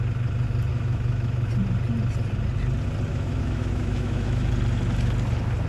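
Vehicle engine idling steadily: a low, even hum.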